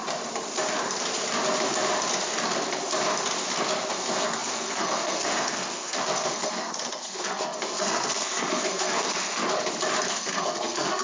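Hand-cranked Rotafix 88 stencil duplicator (mimeograph) running. Its drum and feed mechanism make a dense, rapid clatter with a repeating rhythm, which stops abruptly at the end.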